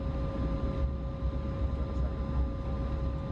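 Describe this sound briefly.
Airliner cabin noise while taxiing: a steady low rumble from the jet engines at taxi power, with a constant hum held on two steady pitches.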